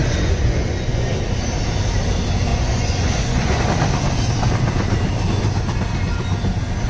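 Double-stack intermodal container train's well cars rolling past, a steady rumble of steel wheels on rail.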